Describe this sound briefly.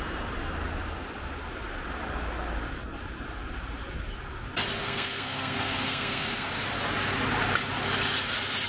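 Street traffic ambience.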